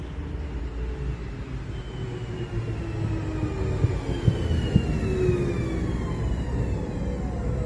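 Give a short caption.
Electric multiple unit running in alongside the platform: a low rumble builds as it comes close, with several electric whines falling slowly in pitch.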